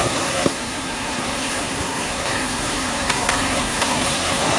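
Small passenger boat's engine running steadily underway, with the rush of wind and water around the open boat. Two short knocks break in, about a second in and again past the middle.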